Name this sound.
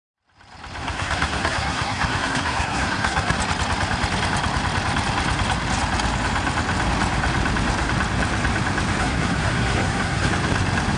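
tractor engine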